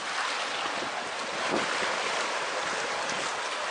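Sea water sloshing and lapping against a camera held at the surface of the sea, with wind on the microphone. A short louder slap of water comes a little under two seconds in.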